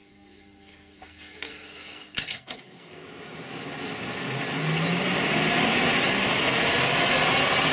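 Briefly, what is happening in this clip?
Clicks and knocks of a copper bar being handled and fitted in a Colchester lathe's chuck.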